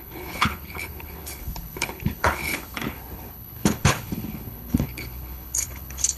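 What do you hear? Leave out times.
Scattered metallic clicks, clinks and a few sharper knocks of hand work on a small engine: a socket driver on the shroud bolts, loose bolts and the sheet-metal shroud being handled.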